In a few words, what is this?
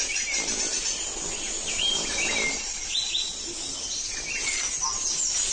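bird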